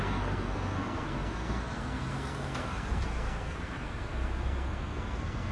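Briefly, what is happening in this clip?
Street traffic noise heard from a car waiting at a red light.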